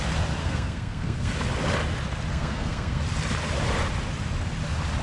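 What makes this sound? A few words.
waves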